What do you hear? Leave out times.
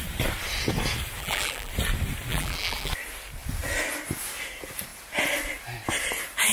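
Footsteps crunching and scuffing on a stony dirt trail, irregular steps with small clicks of stones underfoot.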